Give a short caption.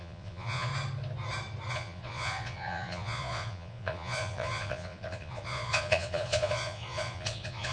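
Chopsticks clicking and scraping against a glass jar and a plate in many short, sharp ticks throughout. Domestic fowl cluck and call now and then in the background, over a steady low hum.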